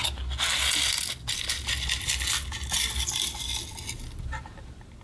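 Many small plastic flower sequins and beads poured out of a plastic heart-shaped tray into a glass dish: a dense, clicking patter of tiny pieces landing, lasting about four seconds and thinning to a few last clicks.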